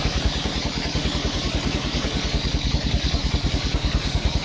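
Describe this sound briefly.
Homemade engine-driven circular saw table running steadily while its blade rips a coconut-palm trunk into planks.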